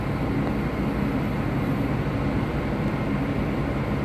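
Steady low hum of an idling vehicle engine, even throughout, with no sudden sounds.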